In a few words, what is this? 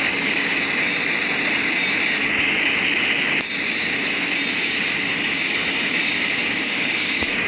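train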